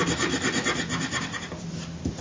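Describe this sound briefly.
Coloured pencil shading on paper in quick back-and-forth strokes: a soft, rapid scratching that comes in spells with short pauses between them.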